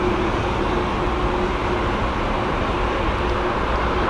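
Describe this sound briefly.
Dassault Falcon 8X's three rear-mounted Pratt & Whitney Canada PW307D turbofans running at taxi power as the jet rolls slowly past.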